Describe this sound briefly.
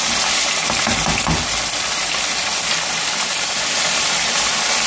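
Beef mince with bone pieces frying in oil in a wok over a high flame, a steady sizzle: the bhunai stage, with the mince's water cooked off.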